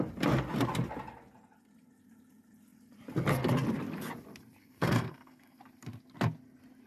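Camperclean cassette toilet cleaning machine at work: two bursts of rushing, sloshing water, then two sharp knocks.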